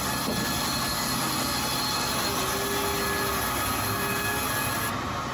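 Homemade sawmill blade cutting lengthwise through a teak board: a steady sawing noise that eases off about four and a half seconds in as the cut ends.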